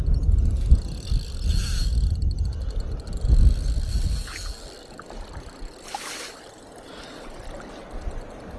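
Wind buffeting the microphone as a low rumble, heavy for the first four seconds or so and then dying down, with a few short rushes of noise.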